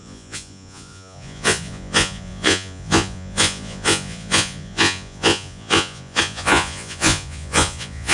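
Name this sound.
bamboo strikes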